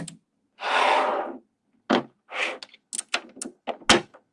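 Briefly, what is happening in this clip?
Small magnetic balls clicking and snapping together as strands and blocks of them are joined, in a scattered series of sharp clicks. A few longer noisy bursts come between them.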